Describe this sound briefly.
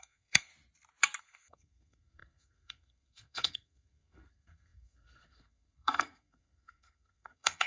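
Inert drill rounds clicking as they are pressed into a 10-round MDT .308 polymer magazine, with a few single clicks after.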